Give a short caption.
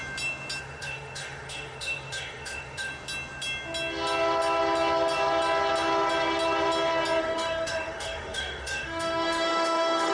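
Diesel locomotive horn sounding at a grade crossing.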